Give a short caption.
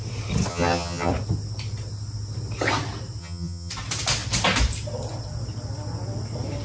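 A running LG dishwasher hums steadily.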